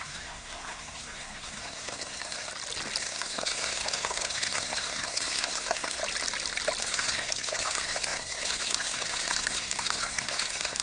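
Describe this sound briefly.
Shallow forest brook trickling and splashing over stones and gravel.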